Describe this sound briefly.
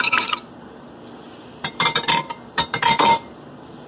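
Wire balloon whisk beating eggs and milk in a glass bowl: fast, continuous clinking of the wires against the glass, which rings.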